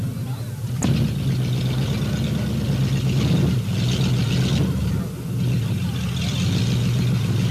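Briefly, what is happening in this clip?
An off-road vehicle's engine running steadily at low revs, with spectators' voices over it.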